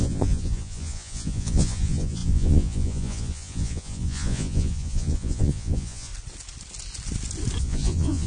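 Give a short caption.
Outdoor microphone noise: an uneven low rumble that swells and dips, with scattered small knocks.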